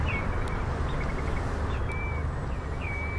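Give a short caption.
Outdoor ambience: a steady background rush with small birds chirping in quick runs of short notes.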